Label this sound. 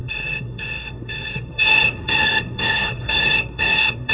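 phone alarm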